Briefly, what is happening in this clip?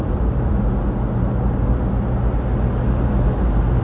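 Car driving at a steady pace: a low, even rumble of engine and road noise with a steady engine hum underneath.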